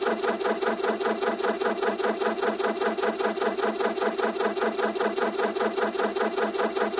Rough Car Motor
I sound of an old car in need of repair